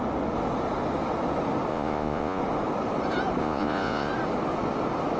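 Steady wash of sea surf breaking on a beach, with faint high shouts about three to four seconds in.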